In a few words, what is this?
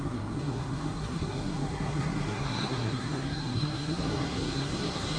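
RC jet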